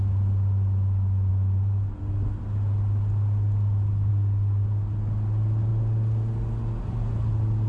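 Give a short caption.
Mazda6's four-cylinder engine and exhaust heard from inside the cabin while driving.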